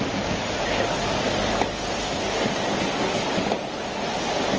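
Hot oil sizzling and crackling as pieces of sturgeon deep-fry in a wok, with one sharp tap about two seconds in.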